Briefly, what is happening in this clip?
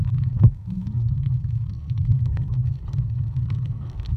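Underwater sound picked up by a camera.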